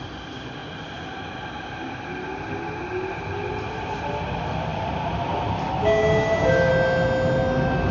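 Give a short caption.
Thomson-East Coast Line CT251 metro train at a station: a steady high door warning tone with a burst of quick beeps.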